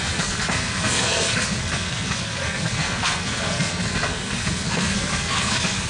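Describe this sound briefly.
Freight train of covered hopper cars rolling steadily past, with a constant low rumble and irregular sharp clicks and clanks from wheels and couplers.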